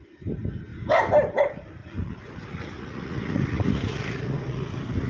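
A small dog barks a couple of times about a second in and once more at the very end. Between the barks a low rumble builds, growing louder toward the end.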